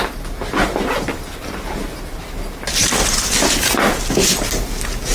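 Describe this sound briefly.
A fabric duffel bag being handled: soft rustling.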